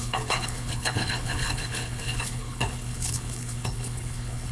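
A knife clicking and scraping against a plate while slicing a sushi roll: a few faint taps, the sharpest nearly three seconds in, over a steady low hum.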